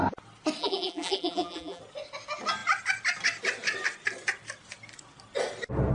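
Laughter in quick, repeated bursts, climbing in pitch around the middle. It is opened by a short, loud sound whose pitch falls.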